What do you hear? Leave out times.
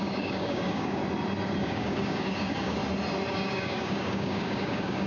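BNSF double-stack intermodal train's container-loaded well cars rolling past: a steady loud rumble and rattle of steel wheels on rail, with a few faint steady tones over it.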